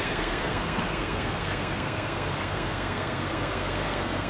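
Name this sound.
subway train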